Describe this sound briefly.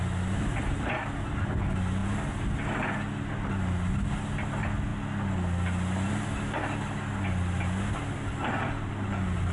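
Komatsu PC300 hydraulic excavator's six-cylinder diesel engine running under load.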